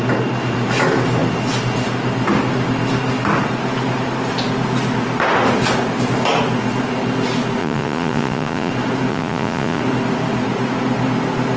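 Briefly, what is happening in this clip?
Kitchen work sounds.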